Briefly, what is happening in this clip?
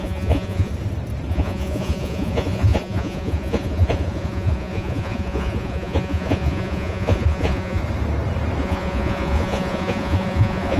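Passenger coaches of a Vietnam Railways train rolling past close by, with a steady rumble and wheels clicking over the rail joints.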